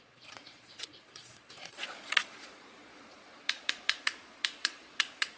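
Light clicks and scrapes of hand tools on small metal engine parts, then a quick run of about seven sharp clicks in the second half.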